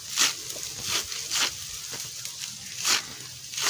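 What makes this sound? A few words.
fur rustling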